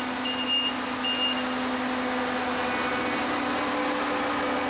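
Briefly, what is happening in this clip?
Claas Lexion 770 combine's diesel engine running steadily as the machine moves slowly past.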